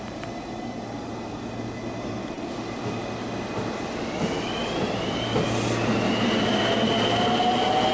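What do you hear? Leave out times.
JR West 223-series Special Rapid electric train pulling into the station.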